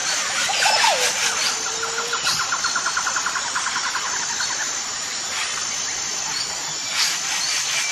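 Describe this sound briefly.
Wild birds and insects calling: a high insect chirp pulses steadily.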